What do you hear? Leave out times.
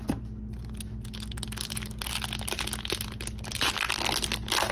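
A 2021-22 Upper Deck MVP hockey card pack wrapper tearing and crinkling as it is ripped open.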